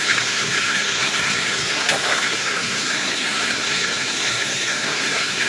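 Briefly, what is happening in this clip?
Chicken wings deep-frying in peanut oil in a cast-iron skillet: a steady bubbling sizzle, with a couple of faint clicks.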